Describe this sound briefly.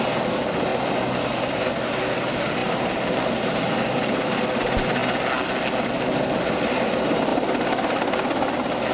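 Westland Sea King rescue helicopter hovering low over the sea during a winch pick-up: its rotor and twin turbines running steadily and loudly.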